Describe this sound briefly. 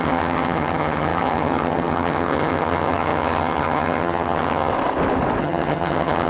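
Skateboard wheels rolling fast downhill on asphalt, a loud steady rolling roar with wind on the microphone.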